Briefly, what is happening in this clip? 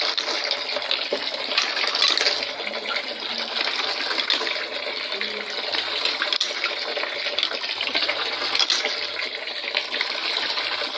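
Tap water pouring steadily into a plastic basin and splashing on a plastic dipper in it, with a few sharper splashes.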